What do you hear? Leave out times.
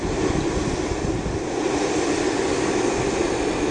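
Bombardier CRJ-700's twin rear-mounted General Electric CF34 turbofans at takeoff thrust during the takeoff roll and lift-off.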